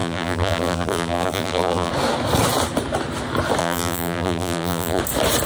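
Cardboard product box being handled and turned over: irregular light taps and knocks of the cardboard with faint rubbing, two of them close together near the end.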